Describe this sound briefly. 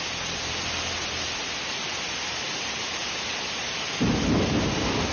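Steady heavy rain falling.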